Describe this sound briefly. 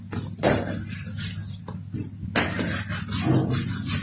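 Hands rolling pieces of yeast dough into balls on a silicone pastry mat: soft, faint rubbing, broken by a few sharp taps.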